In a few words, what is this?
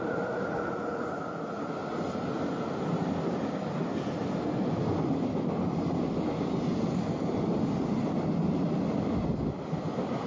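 freight train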